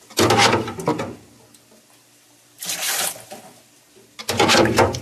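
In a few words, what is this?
water splashing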